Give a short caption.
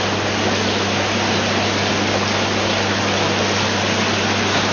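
Water falling from the blades of a brick-wall water blade feature and splashing into the pool below: a steady, even rush, with a steady low hum beneath it.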